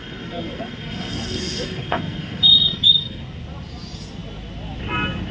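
Roadside street ambience with traffic hum and indistinct voices. A vehicle horn gives two short high toots about two and a half seconds in, and a longer tone comes near the end.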